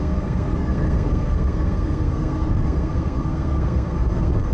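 Walt Disney World Mark VI monorail train running steadily along its beam, heard from inside the cabin: a constant low rumble with a steady high hum above it.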